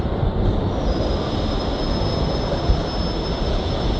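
Steady hiss and rumble of room and recording noise, joined about a second in by a thin, steady high-pitched whine.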